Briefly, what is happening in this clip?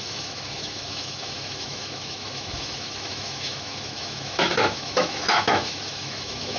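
Turkey pieces in a still-wet pepper masala sizzling softly in a nonstick frying pan, with a wooden spatula stirring them.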